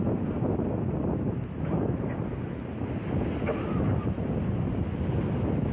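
Steady rushing of a fast, muddy floodwater torrent, with wind buffeting the microphone.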